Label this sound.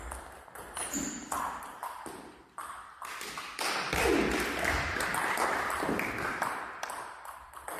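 table tennis ball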